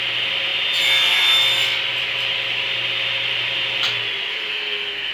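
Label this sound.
table saw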